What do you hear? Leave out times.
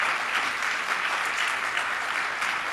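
Audience applauding, a steady, dense clapping of many hands.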